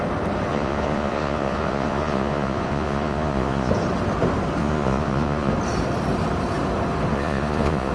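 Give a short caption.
2TE116 twin-section diesel locomotive passing close by, its 5D49 V16 diesel engines running steadily with a faint steady whine, growing gradually louder as it nears.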